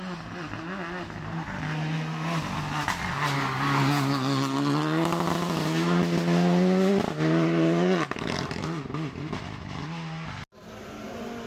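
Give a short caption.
Rally car engines revving hard through bends. The engine note climbs and drops as the cars brake, accelerate and change gear, in several separate passes that are cut together, each ending abruptly.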